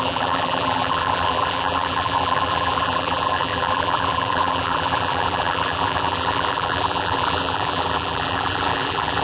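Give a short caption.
GM LS V8 started by remote start: a short steady electric hum of the fuel pump priming.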